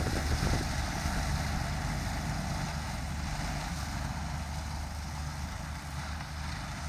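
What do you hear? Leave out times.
Tractor engine pulling a 1967 Taarup trailed forage harvester under load while it cuts and blows grass silage into a trailer, a steady low drone with the machinery's rushing noise on top.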